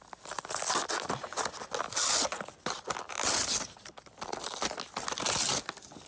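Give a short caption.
Cardboard packaging of a diecast model truck being torn open by hand: irregular tearing and crinkling with scattered sharp clicks.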